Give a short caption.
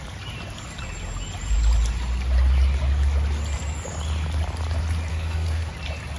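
Outdoor ambience of trickling river water.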